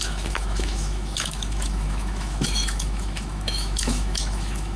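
A person chewing and biting pizza, with scattered small crunches and clicks.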